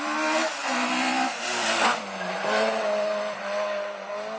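A rally car at full throttle on a tarmac stage, its engine revving high with brief lifts or gear changes about half a second and one and a half seconds in. There is a short hiss of noise about two seconds in, then a steady note that fades as the car drives away.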